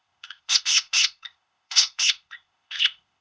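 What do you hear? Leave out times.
Male budgerigar chirping.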